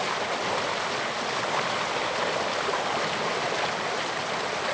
種瓜坑, 成功里, 埔里鎮 - Brook
Brook, In the river, stream
Zoom H2n MS+XY